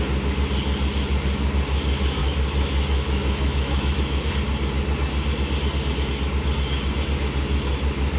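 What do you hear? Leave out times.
Engine of a machine on a concrete construction site running steadily, with a low, even pulsing beat.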